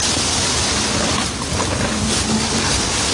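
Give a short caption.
Rustling and crinkling of plastic trash bags and handling noise as toys are gathered up, with a few light clicks.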